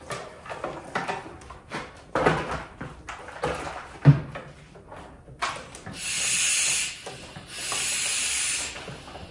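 Scattered knocks and scrapes of parts being handled, then, about five and a half seconds in, three hissing bursts of pressurized spray of about a second each.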